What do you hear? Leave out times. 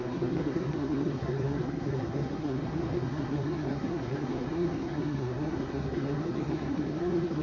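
Metal lathe running under power, taking a light finishing cut on a 1018 steel part: a steady mechanical hum.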